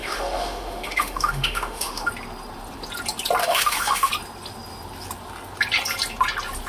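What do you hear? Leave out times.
Water dripping and trickling into a stainless steel bowl in about five bursts as hands squeeze the water out of a bunch of dureup (angelica tree) shoots.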